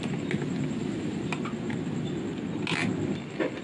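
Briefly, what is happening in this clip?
Small neodymium magnetic balls clicking and scraping as they are snapped into place on a model.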